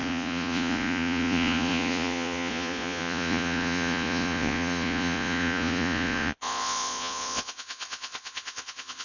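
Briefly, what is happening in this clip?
Hand hammer striking red-hot 5160 steel on an anvil in rapid, even blows, two long runs with a short pause, hammering in the knife's edge bevels. Before and after the hammering, a steady hum with a constant low tone, typical of a coal forge's air blower.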